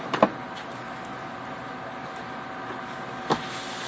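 A few sharp knocks of hands and dough on a granite countertop, in a quick cluster at the start and once more about three and a half seconds in, over a steady mechanical hum with a faint high tone.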